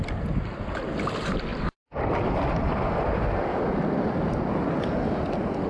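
Choppy surf washing around a wading angler, with wind buffeting the microphone. The sound cuts out completely for a moment about one and a half seconds in.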